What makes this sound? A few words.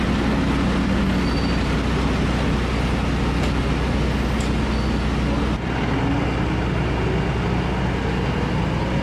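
fire engine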